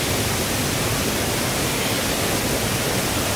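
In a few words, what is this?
stream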